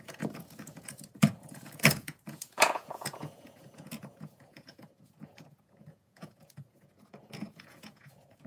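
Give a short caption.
Small scattered clicks, taps and scrapes of hands working an old outlet off its wires: a small screwdriver pushed into the push-in wire releases, with the plastic outlet and copper wires being handled.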